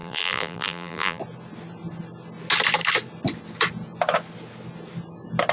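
Computer keyboard keystrokes and mouse clicks: scattered sharp taps, with a quick run of several keys about two and a half seconds in.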